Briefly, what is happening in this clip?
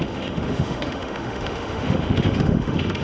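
Gusting wind noise on a bicycle-mounted camera's microphone, over the rumble of the bike's tyres rolling on the path and road. The noise swells and dips unevenly throughout.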